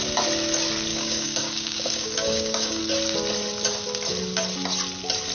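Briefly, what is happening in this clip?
Metal spoon stirring and scraping dry red chillies, garlic, curry leaves and whole spices as they fry in oil in a stainless steel kadai: a light steady sizzle with frequent clicks of the spoon against the pan.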